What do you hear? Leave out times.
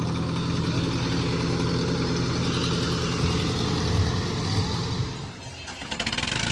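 Diesel tractor engines running steadily under load, towing a tractor stuck in deep mud.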